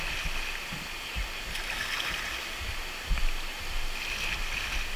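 Rushing white water of a small river rapid around a kayak's bow as the boat runs it, with irregular low thumps, the loudest about three seconds in.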